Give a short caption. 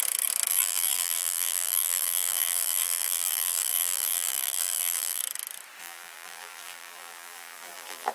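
A motor-driven winch on an A-frame gin pole runs in three stretches, stopping suddenly each time, as it hoists a strapped log up onto the wall. Sharp knocks and clatters of the log and rigging come in the pauses between runs.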